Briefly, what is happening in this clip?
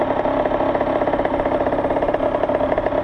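Yamaha YZ85 dirt bike's two-stroke single-cylinder engine.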